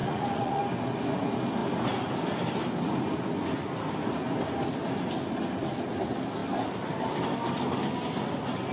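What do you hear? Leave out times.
Modern articulated street tram running on its rails: a steady rumble of wheels on track.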